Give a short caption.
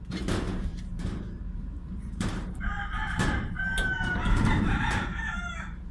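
A rooster crowing with drawn-out pitched calls, mixed with several sharp knocks and rattles from a metal door and its bolt latch.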